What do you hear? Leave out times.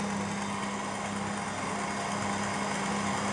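Electric planetary stand mixer running steadily with a constant motor hum as it works margarine into flour for a shortcrust dough.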